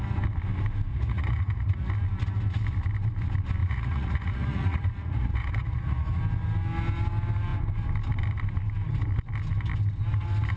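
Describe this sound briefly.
Rally car engine heard from inside the cabin, driven hard on a gravel stage.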